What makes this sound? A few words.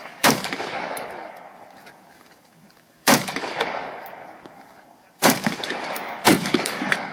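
rifle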